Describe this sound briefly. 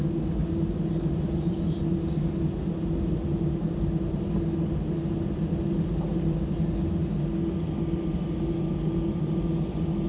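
Steady cabin rumble of an Airbus A319 taxiing, its jet engines at idle, with a constant low hum.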